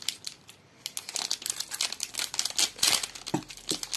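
Thin plastic film wrapping of a soap multipack crinkling as it is handled and unwrapped by hand: a dense, rapid crackle that picks up about a second in.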